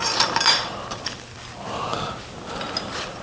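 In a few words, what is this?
clinking objects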